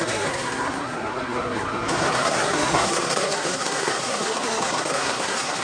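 A car driving, heard from inside: a steady road and engine rumble. About two seconds in it turns brighter and hissier.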